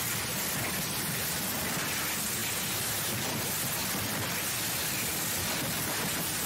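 Loud, steady hiss of white-noise static, like an untuned TV, with no breaks or changes.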